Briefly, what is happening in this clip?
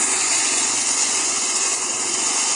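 Engines of a small tracked brush-cutting machine running steadily as it moves forward cutting through ferns.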